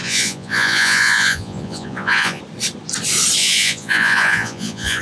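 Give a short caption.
Metal dip pen nib scratching across textured cotton pastel paper as it draws ink lines.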